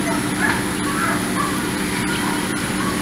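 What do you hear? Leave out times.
Outdoor ambience with birds calling now and then in short, scattered calls, over a steady low hum and a constant thin high-pitched tone.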